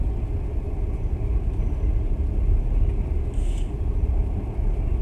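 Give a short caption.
Passenger train running at speed, heard from inside the carriage: a steady low rumble of wheels on rails, with a few faint brief clicks.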